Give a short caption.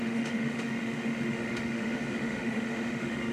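Steady whirring hum with airflow hiss from fan-driven soldering bench equipment.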